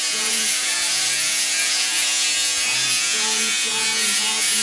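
Electric shaver buzzing steadily as it is run over the face and chin.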